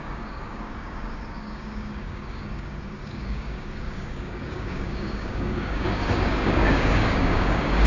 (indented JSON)
{
  "title": "五結鄉鎮安村, Yilan County - Below the railroad tracks",
  "date": "2014-07-27 14:04:00",
  "description": "Below the railroad tracks, Hot weather, Traffic Sound\nSony PCM D50+ Soundman OKM II",
  "latitude": "24.71",
  "longitude": "121.77",
  "altitude": "9",
  "timezone": "Asia/Taipei"
}